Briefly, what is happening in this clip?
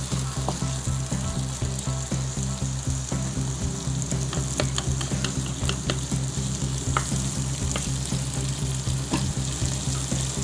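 Diced onion, tomato and bell peppers sizzling in hot oil in a nonstick frying pan while being stir-fried with a wooden spatula, which scrapes and taps the pan now and then. The peppers are frying until cooked. A steady low hum runs underneath.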